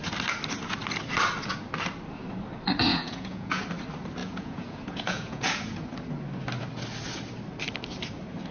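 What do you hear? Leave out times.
Crinkling and tearing.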